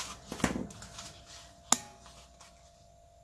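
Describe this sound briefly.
Hands handling a folded-paper pinwheel and die-cut card centre.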